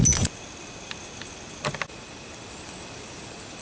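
A brief metallic clink from the safety tie's brass ring in the first half-second, ringing shortly, then a quiet outdoor background with a few faint clicks.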